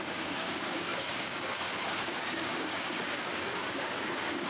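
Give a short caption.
Loaded coal train rolling past at close range, the steel wheels of the hopper cars clattering steadily on the rails.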